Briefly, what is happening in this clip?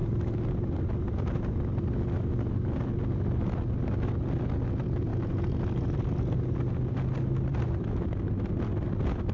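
Harley-Davidson V-twin motorcycle engine idling steadily.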